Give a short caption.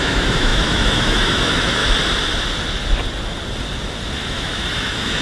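Surf washing up a sandy beach, a steady wash of noise.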